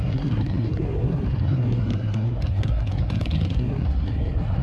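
Motorcycle engines running steadily, a loud, low-pitched sound with no break.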